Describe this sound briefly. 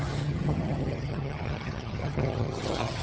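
Wind buffeting the microphone over the steady rush of sea water along a moving boat's bow.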